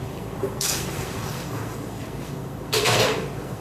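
A metal spoon scraping and tapping an aluminium frying pan as the fried insect mixture is spooned onto bruschetta, with a soft scrape about a second in and a louder, short clatter near the end. A steady low hum runs underneath.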